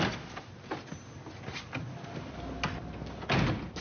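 A door shut with a thud near the end, the loudest sound, after a few lighter clicks and knocks.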